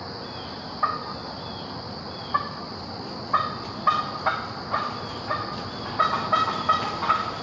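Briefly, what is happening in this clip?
Wild turkey calling in a run of short, sharp clucks.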